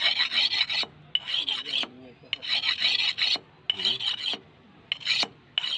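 A handheld sharpening stone scraping along the steel blade of a large butcher's knife, in a series of rasping strokes about one a second, as the knife is sharpened.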